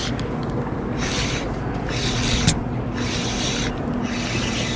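Spinning reel being cranked to bring a small fish to the boat, with patches of reel whir and one sharp click, over a steady low hum and water and wind noise.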